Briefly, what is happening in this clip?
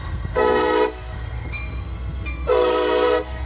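Diesel locomotive running with a steady low engine rumble.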